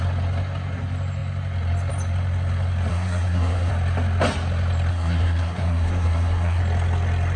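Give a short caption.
Komatsu D20P crawler bulldozer's diesel engine running steadily with a deep drone as the machine pushes rocky soil, its loudness dipping briefly now and then.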